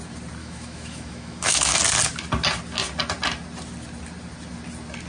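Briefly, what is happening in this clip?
A deck of tarot cards being shuffled by hand.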